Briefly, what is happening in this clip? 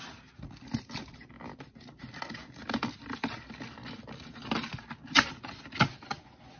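Hands scratching, sliding and tapping on a cardboard shoe box while prying it open.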